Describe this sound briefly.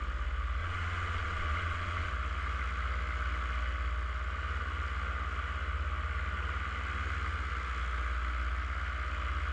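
Paramotor engine and propeller of a powered paraglider running steadily in flight under the pilot's throttle.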